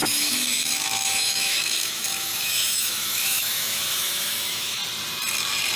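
Scraping and rubbing of hand work on steel excavator booms, over a steady high hiss of factory hall noise.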